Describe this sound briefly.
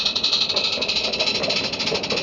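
Miniature live-steam locomotive passing close by: rapid, even exhaust chuffs over a steady hiss of steam, with the coaches rattling along the track behind it.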